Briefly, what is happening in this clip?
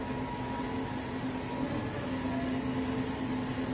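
Wide-format eco-solvent inkjet printer running while printing: a steady hum of its fans and motors.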